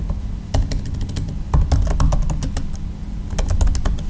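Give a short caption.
Typing on a computer keyboard: quick key clicks in short bursts with brief pauses, over a faint steady low hum.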